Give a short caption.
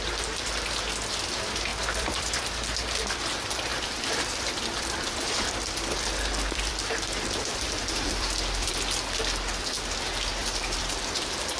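Steady rain falling on pavement, an even hiss dotted with the ticks of single drops.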